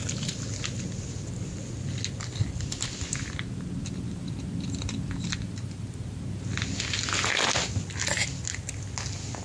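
Domestic duck pecking and eating food off gravel, its bill making faint scattered clicks and crunches. A brief, louder rustle comes about seven and a half seconds in.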